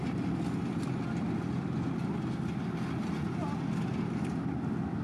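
Heavy road-construction machinery with its diesel engine running steadily at an even pitch, a constant low rumble with faint scattered ticks over it.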